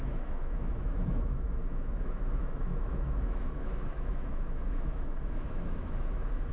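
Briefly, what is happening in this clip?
Steady low rumble of a Suzuki Alto's engine and tyres on the road, heard from inside the cabin while driving.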